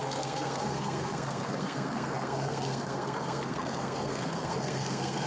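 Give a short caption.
Robinson R44 Raven II helicopter lifting off from a hover and climbing away, its main rotor and piston engine running steadily at takeoff power.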